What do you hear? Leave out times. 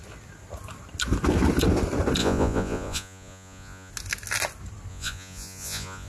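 A person chewing and eating juicy dekopon (Hallabong) mandarin, with irregular wet mouth clicks and crackles, and the thick rind and segments being torn apart by hand.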